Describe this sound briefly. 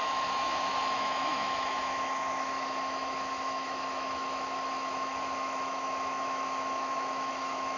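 Hair dryer running steadily on its high setting: a constant whine over the rush of blown air, with no change in speed.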